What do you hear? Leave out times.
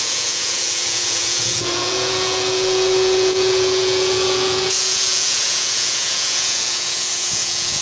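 Graco HVLP paint sprayer running while spraying: a steady turbine hum under the loud hiss of air and paint from the spray gun.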